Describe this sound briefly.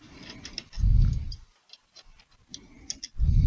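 Small, light metallic clicks and taps from the rotary's rail and bracket hardware being handled and fitted. Three low, muffled rumbles are louder than the clicks.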